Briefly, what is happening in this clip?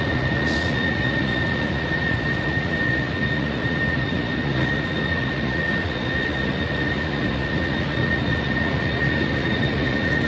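Ship's engine room machinery running.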